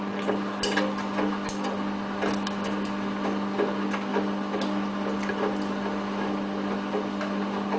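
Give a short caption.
Samsung WF8804RPA washing machine's motor humming steadily as the drum turns slowly, trying to balance a single unbalanced item for the inter spin.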